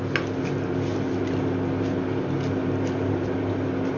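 Steady electrical hum of an induction cooktop heating a pot of soup, with a small click about a third of a second in and a few faint ticks of a spoon against the metal pot.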